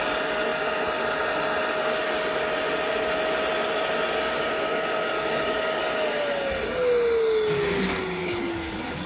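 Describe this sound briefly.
Wet-and-dry vacuum running steadily, its hose sucking standing water out of a rusted steel boat compartment.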